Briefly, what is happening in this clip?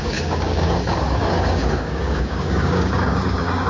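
Manchester Metrolink tram, a Bombardier M5000, rolling past on street track at close range.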